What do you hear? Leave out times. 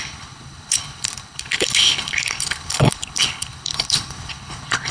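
Clear blue slime with beads pulled sticky from a plastic dish: a run of crackling, popping clicks.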